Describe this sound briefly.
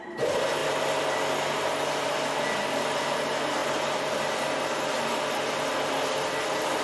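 Electric gear drive of an OTR tire repair stand running with a steady whine as it moves its carriage carrying a large tire.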